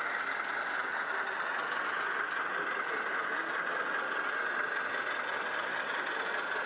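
Steady truck diesel-engine sound from a radio-controlled Scania 143 model truck, played by its onboard sound unit through a small speaker, so it sits high and thin, with no deep rumble.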